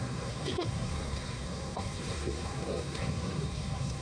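A young child's short squeal rising in pitch, about a second in, over a low, quiet background hum; a faint click follows a second later.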